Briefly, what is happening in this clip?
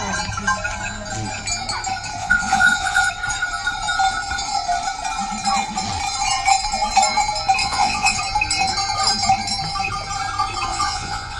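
A large herd of goats bleating over and over, many calls overlapping, with animal bells ringing steadily underneath.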